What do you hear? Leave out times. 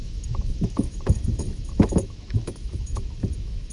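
A hooked bass splashing and thrashing at the water's surface as it is reeled to the boat and swung aboard.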